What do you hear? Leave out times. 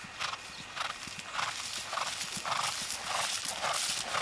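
A horse cantering on grass.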